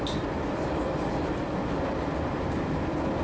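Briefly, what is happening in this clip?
Sanriku Railway 36-100 series diesel railcar running along the line, heard from inside at the front of the car: a steady drone of engine and wheels on rail, with a few faint clicks.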